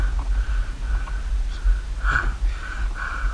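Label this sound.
footsteps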